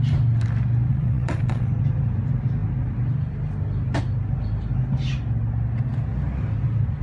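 A few sharp taps and clicks as a plastic blender cup is knocked and emptied of coarsely ground raw peanuts, over a steady low hum.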